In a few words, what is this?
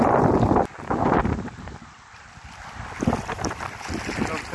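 water splashing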